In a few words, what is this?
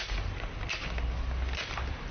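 knocking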